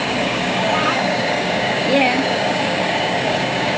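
Electric stick vacuum cleaner running steadily, with its motor holding one even hum and hiss.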